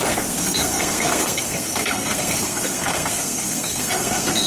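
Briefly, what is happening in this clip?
Steam locomotive hissing steadily, with scattered light knocks and clanks.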